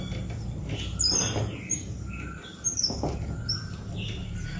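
Short clicks with high squeaks, in two bursts about a second and three seconds in, from a screwdriver backing out the screws of a Gigabyte graphics card's fan shroud. Faint bird-like chirps sound in between.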